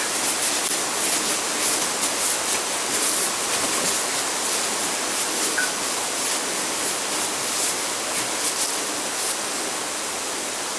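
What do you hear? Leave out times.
Paper towel crinkling and rubbing as a small stainless steel center square is wiped dry by hand.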